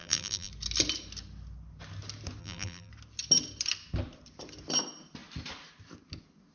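Small metal parts clinking and knocking as a turbo wastegate and steel V-band clamps are handled and set down on a workbench. A few sharp metallic clinks ring briefly near the middle, over a low hum that stops about three and a half seconds in.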